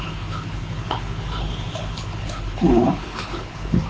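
Mostly a quiet room with a faint steady hum while a man drinks from a glass; about three seconds in there is a short, soft voiced murmur, a man's 'mm' over the drink.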